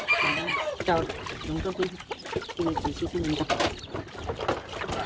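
Chickens clucking, with two sharp clinks of plates being washed and water running into a basin.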